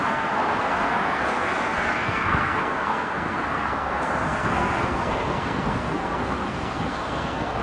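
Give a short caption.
Steady outdoor background noise: an even hiss with no distinct events standing out.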